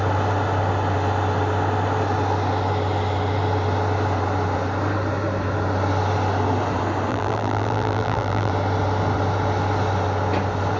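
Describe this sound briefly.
Terex TC35 mini excavator's diesel engine running steadily as the operator swings the upper structure and moves the boom and bucket.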